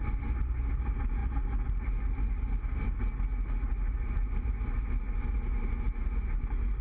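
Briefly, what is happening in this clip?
Open-top Cobra roadster driving at a steady cruise: engine running with wind rushing past the open cockpit.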